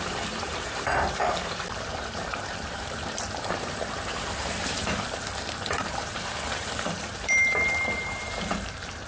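A pot of githeri stew (maize, beans and potatoes in tomato sauce) sizzling and simmering while a wooden spoon stirs it, with a few sharp knocks of the spoon against the pot. A steady high beep sounds for about a second about three quarters of the way through.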